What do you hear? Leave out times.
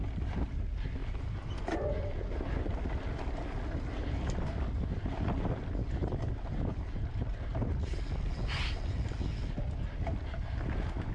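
Wind buffeting the microphone of a camera riding on a mountain bike at speed, with the bike rattling and knocking over bumps on the trail.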